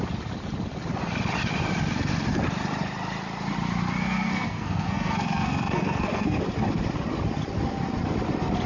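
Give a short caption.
A vehicle's engine running on the move, with wind noise over it.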